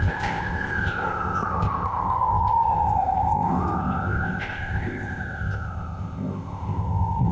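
Emergency-vehicle siren in a slow wail, its pitch rising and falling about once every four to five seconds.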